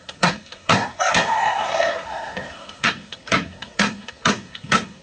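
Hammer blows on a wooden chair frame, about two a second, nine strikes with a break in the middle. In that break a rooster crows once, for about a second and a half.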